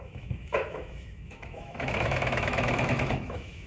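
Electric sewing machine running in one short burst of fast, even stitching, about a second and a half long, starting about two seconds in. A brief handling noise comes a little before it.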